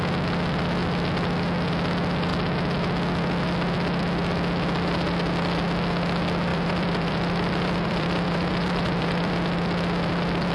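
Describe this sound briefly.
de Havilland Beaver's Pratt & Whitney R-985 nine-cylinder radial engine and propeller droning steadily in cruise flight, heard inside the cabin.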